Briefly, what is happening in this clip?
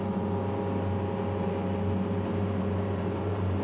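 Steady, loud machine hum with a deep drone and a layer of higher steady tones, unbroken throughout.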